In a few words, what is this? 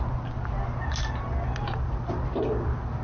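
bird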